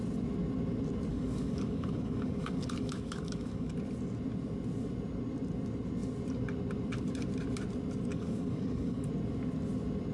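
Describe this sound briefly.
A steady low rumble, with scattered light clicks and taps from a small screwdriver and plastic parts as a computer mouse's shell is screwed back together.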